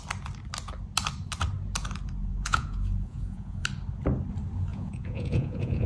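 About a dozen light, sharp clicks and taps on a porcelain dish, irregular and spread over the first four seconds, then a soft scraping rustle.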